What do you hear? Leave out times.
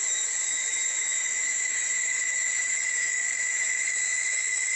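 Tropical rainforest chorus of frogs and insects: a steady high trilling drone.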